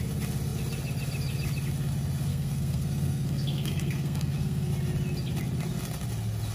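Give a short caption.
Wire sparklers burning with a fizzing crackle.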